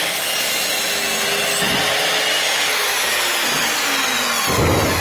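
Electric sliding mitre saw running and cutting through a wooden plank: a steady motor whine under the rasp of the blade in the wood. It cuts off suddenly near the end.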